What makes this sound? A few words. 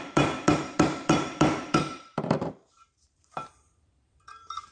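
hammer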